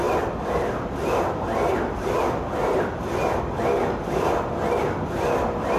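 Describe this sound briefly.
Plate-loaded leg press sled running up and down its rails through a set of repetitions: a rubbing, grinding sound that swells and fades with each push and return, in a steady rhythm.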